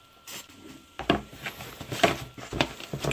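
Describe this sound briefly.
A toothbrush scrubbing motorcycle electrical parts, a regulator/rectifier and other small components, wet with contact cleaner in a plastic tub.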